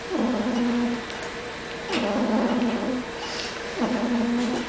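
Sleeping newborn Greater Swiss Mountain Dog puppy making a small low cry with its breathing, three times about two seconds apart, each dropping in pitch at the start and then holding a steady low note.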